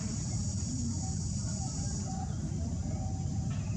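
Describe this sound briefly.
Steady, high-pitched drone of insects, with a low rumbling noise underneath and two faint clicks.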